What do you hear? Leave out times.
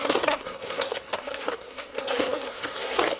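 Palm sap boiled down to thick jaggery syrup in an open pan, bubbling and popping in irregular crackly bursts as a stick stirs through it. The syrup has reached the thick stage for setting into karupatti.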